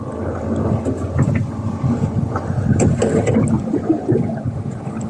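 A boat's engine running steadily, with a cluster of clicks and knocks about three seconds in.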